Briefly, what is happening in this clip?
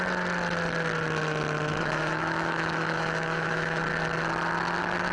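A vehicle's engine running at a steady cruise, heard from onboard over wind and road noise.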